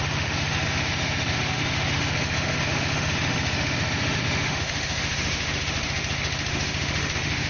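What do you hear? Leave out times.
Vertical band sawmill running steadily as its blade rips lengthwise through a large log, a continuous loud machine drone.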